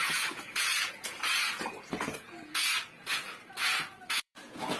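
Toy plastic water gun squirting in short hissing spurts, about seven of them, cut off suddenly about three-quarters of the way through.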